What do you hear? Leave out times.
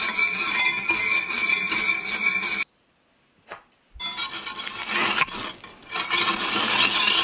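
An egg cracked and its shell broken open over a ceramic bowl.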